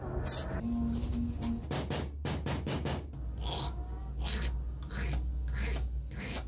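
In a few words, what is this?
hand file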